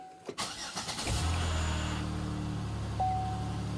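2009 Chevy Impala engine being started: a short crank about a second in, then the engine catches and settles into a steady idle. A single dashboard warning chime sounds near the end.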